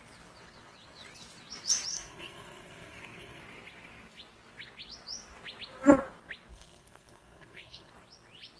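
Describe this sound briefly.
Minivets giving many short, thin, high chirps in quick series, faint overall.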